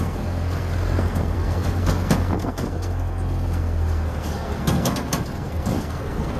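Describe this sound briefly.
Vehicle engine running with road noise while driving, heard from inside the vehicle.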